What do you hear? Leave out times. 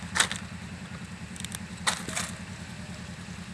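Banana flower being stripped by hand.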